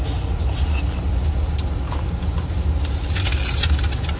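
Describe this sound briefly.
Blue-tongued skink biting and crunching the shell of a quail egg: scattered sharp cracks and clicks.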